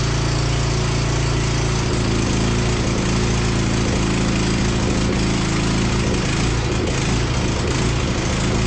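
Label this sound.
lawn tractor engine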